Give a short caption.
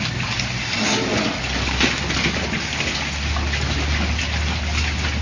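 A herd of hybrid wild boars feeding at a trough: a dense crackle of many small crunching and clicking chewing sounds over a steady low hum.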